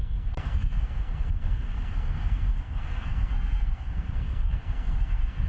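John Deere tractor's diesel engine running under load, pulling a disc harrow through dry soil: a steady, heavy low rumble with a noisy hiss above it. The sound changes abruptly, turning brighter, under half a second in.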